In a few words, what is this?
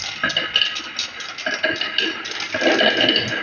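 marbles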